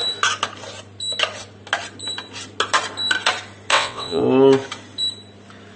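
Metal spoon scraping and knocking against a small stainless-steel saucepan as thick cooked oatmeal is scraped out into a bowl, in a run of irregular sharp clicks. A brief voiced sound about halfway through.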